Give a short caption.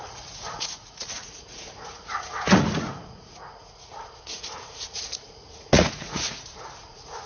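Hammer blows breaking apart an old wooden crate.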